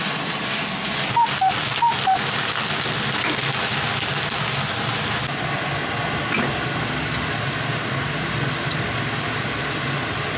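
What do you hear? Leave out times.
Diced chicken breast and green peppers sizzling in a hot frying pan as they are stir-fried.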